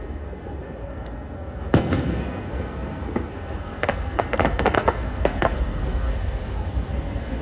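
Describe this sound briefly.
Aerial firework shells bursting.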